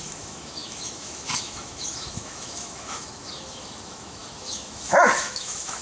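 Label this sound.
dog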